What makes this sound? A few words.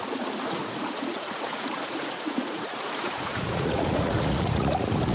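stream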